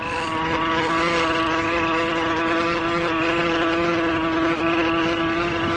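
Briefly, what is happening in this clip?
A night-time chorus of croaking frogs pulses in a steady rhythm.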